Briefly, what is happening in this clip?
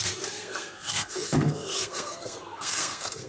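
A metal blade scraping and chopping through dry, crumbly mud on a concrete floor: irregular gritty scrapes and knocks as the clods break apart.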